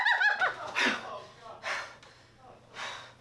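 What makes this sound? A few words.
laughter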